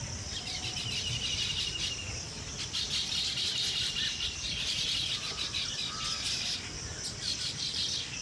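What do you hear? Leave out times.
Outdoor birdsong.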